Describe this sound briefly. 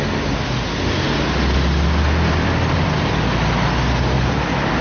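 Car traffic passing close by on a city avenue.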